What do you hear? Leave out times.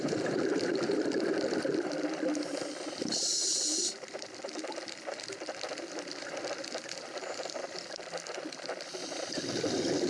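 A scuba diver breathing through a regulator underwater.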